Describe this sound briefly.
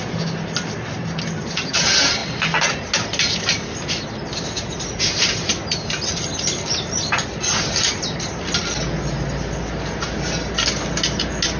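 Stainless steel rack parts clinking and knocking against each other and the tile floor while they are fitted together and screwed up with a screwdriver.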